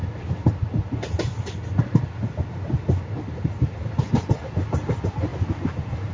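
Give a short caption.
Passenger train running through hilly forest, heard from on board: a steady rumble with frequent irregular clacks and rattles of the wheels and carriage over the track.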